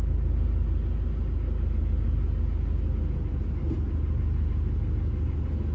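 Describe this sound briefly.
Fishing boat's engine running with a steady low drone.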